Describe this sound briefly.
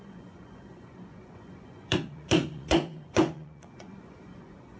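Hammer striking the handle of a Japanese chisel held upright in a hardwood joint, chopping into the wood.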